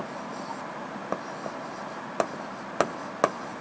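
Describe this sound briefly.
Marker pen writing on a whiteboard.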